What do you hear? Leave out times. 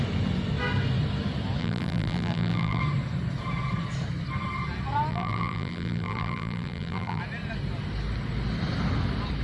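Open-air ambience of a football match: distant players' shouts over a steady low rumble.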